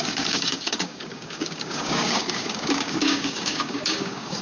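Car body clattering and scraping as several people heave an overturned car back onto its wheels. A burst of rapid rattling knocks comes in the first second, followed by irregular clunks and scraping.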